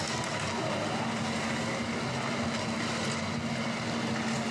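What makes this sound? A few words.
wood shredder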